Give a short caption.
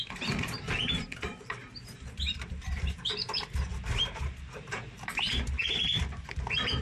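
Canaries chirping.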